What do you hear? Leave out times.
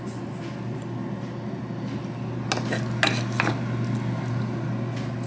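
Wooden spoon stirring and scraping cooked ground meat in a small pan.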